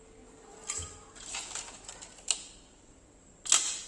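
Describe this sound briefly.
Scattered clicks and knocks of raw crab pieces and shells being handled in a ceramic bowl and dropped into a blender jar, about five in all.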